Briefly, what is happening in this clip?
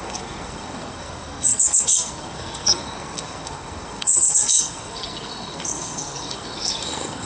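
Small songbird giving short bursts of quick, high, downward-sweeping chirps.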